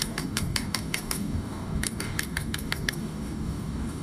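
Gloved hands handling a plastic sample cup and reagent pack: a quick run of light, sharp plastic clicks and taps, about seven a second, that pauses briefly and then starts again.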